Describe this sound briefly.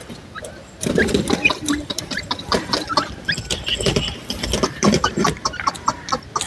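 Francolins foraging on dry sandy soil: soft low clucks mixed with many small clicks and scratches of pecking and scratching in the dirt, busiest in the latter half.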